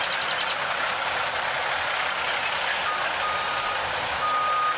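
A vehicle's reversing alarm beeps about once a second, starting about three seconds in, over a steady outdoor hiss.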